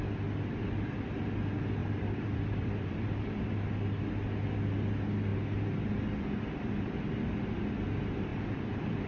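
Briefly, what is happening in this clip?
De Havilland Otter floatplane in cruising flight: the engine and propeller drone steadily, with rushing air.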